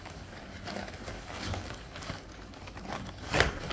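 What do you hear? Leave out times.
A white plastic liner bag and a woven polypropylene sack rustling and crinkling as they are handled and the liner is tied shut.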